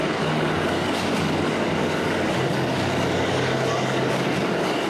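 New York City subway train running past along the station platform: a loud, steady rumble of cars and wheels on the rails with a low motor hum.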